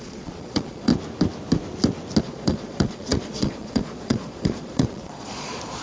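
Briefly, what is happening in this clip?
A tent peg being driven into stony ground, struck with a hand-held block in place of a hammer.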